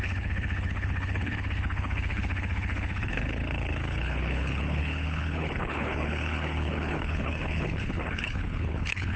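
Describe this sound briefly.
ATV engine running steadily and loudly close to the microphone while riding over snow.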